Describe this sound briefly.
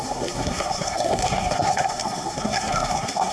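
Scuba diver's regulator breathing underwater.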